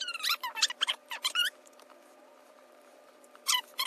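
High-pitched, squeaky, chipmunk-like voices in quick chattering runs, the sound of speech played back sped up, with a short pause in the middle.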